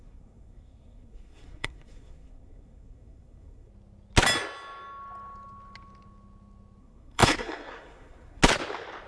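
Three gunshots from an HK SP5 9mm pistol: one about halfway through, then two more near the end about a second apart. After the first shot a steel target rings with a clear tone for about three seconds.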